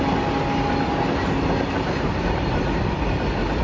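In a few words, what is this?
freight train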